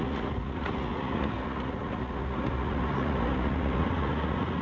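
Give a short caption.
Steady vehicle engine and tyre noise on a wet road, heard from inside the cab.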